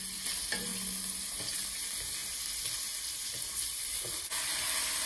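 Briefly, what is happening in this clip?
Sliced garlic sizzling in oil in a stainless steel pan, stirred with a wooden spatula.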